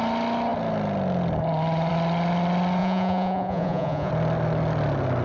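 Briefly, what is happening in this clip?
C7 Corvette Stingray Z51's 6.2-litre LT1 V8 exhaust, fitted with an AWE off-road X-pipe that deletes the secondary catalytic converters, under medium acceleration. The engine pitch climbs and drops back at each of several upshifts.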